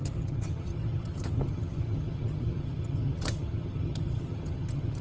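Scattered light clicks and ticks of small objects being handled, one sharper click about three and a half seconds in, over a steady low hum.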